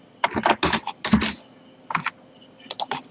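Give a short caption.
Computer keyboard and mouse clicking and tapping in irregular small clusters as a drawing program is worked, with a faint steady high whine underneath.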